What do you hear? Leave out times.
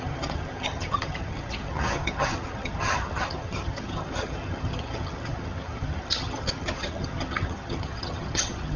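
Close-miked chewing and biting of a chopstick-fed stir-fry of pork slices and potato, with wet mouth noises and scattered sharp clicks at irregular intervals, over a low steady hum.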